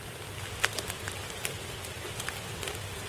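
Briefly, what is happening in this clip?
Light rain pattering on grass and field stubble: a steady hiss with scattered sharp ticks of single drops.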